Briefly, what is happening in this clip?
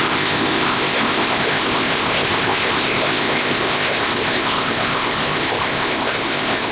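Rain falling on the surface of a pond: a steady, even hiss of drops that does not let up.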